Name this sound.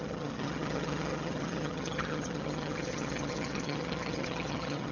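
motor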